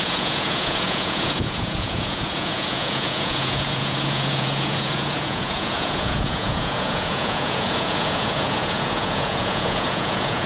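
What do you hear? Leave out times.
Very heavy rain pouring steadily, a dense even hiss of rain on surfaces.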